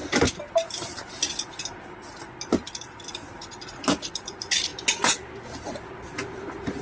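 Cardboard box being opened: packing tape slit with a blade and pulled away, and the flaps folded back. It comes as a few sharp clicks and knocks over light rustling, the loudest about five seconds in.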